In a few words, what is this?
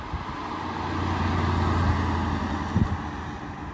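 sports car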